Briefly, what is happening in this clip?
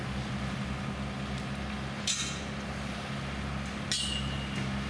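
Diesel engines of a small excavator and a rail-going dump truck running steadily at a distance.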